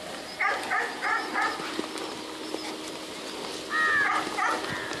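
A dog barking: a quick run of four barks about half a second in, then another run of barks around three and a half seconds in, over a faint steady hum.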